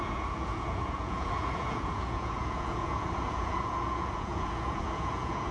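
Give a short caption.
Sotetsu 20000 series electric train heard from inside the car while running at speed: a steady whine from its Hitachi hybrid SiC VVVF inverter and traction motors, holding at nearly one pitch, over a continuous low rumble of wheels on rail.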